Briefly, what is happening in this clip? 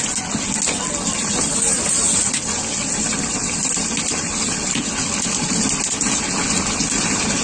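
Chicken curry boiling in a black iron kadai over an open fire.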